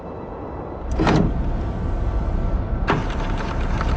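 A low steady rumble with a faint hum. It is broken by a short rushing burst about a second in and a sharp click just after three seconds.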